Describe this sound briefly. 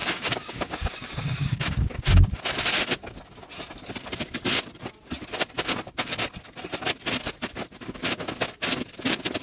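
Quick, dense patter of scraping, rustling and tapping from laying plastic underfloor heating pipe and pinning it to foil-faced insulation boards.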